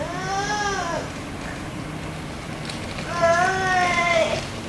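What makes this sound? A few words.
voice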